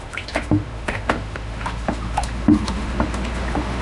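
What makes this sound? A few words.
stirring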